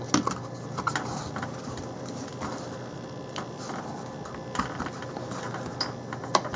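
Irregular light clicks and taps of a Milwaukee 0375 drill's plastic clamshell housing being handled as its two halves are pressed together and seated before the screws go back in.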